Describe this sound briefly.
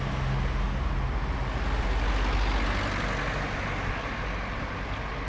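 Wind and road noise on a bicycle-mounted camera while riding.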